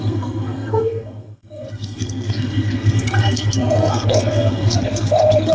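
Tomato water being poured from a pot onto cooked spaghetti and macaroni in a pan, making small wet dripping and splashing sounds that start about one and a half seconds in and grow busier toward the end, over a low steady hum.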